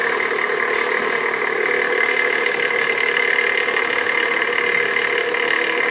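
Van de Graaff generator's electric motor and belt running with a steady hum.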